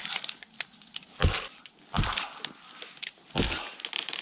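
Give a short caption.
Axe chopping into a standing dead tree trunk.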